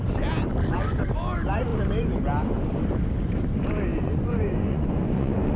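Heavy wind noise buffeting an action-camera microphone while kitefoiling over open water, with men whooping and shouting excitedly over it.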